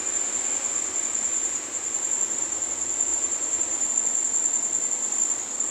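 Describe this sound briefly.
Insects, crickets by their sound, trilling steadily on one high, unbroken note, over faint background noise.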